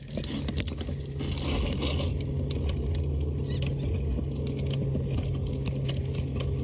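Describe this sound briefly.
Sailboat's diesel engine running steadily at a constant pitch, with scattered knocks and rattles over it.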